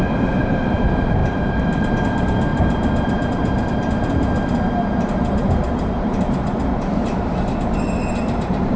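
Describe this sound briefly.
Electric local train running and slowing down, heard from inside the carriage: its motor whine falls steadily in pitch and the running noise grows quieter as it brakes into a station.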